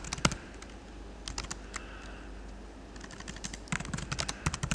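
Typing on a computer keyboard: quick runs of key clicks, sparser in the middle and then a fast run near the end.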